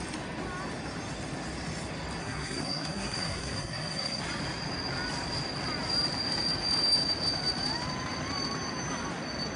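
Freight train of empty centerbeam flatcars rolling past close by: a loud, steady rumble of wheels on rail, with a thin, steady high-pitched squeal over it through the middle of the passage.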